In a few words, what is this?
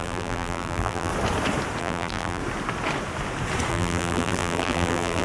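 waves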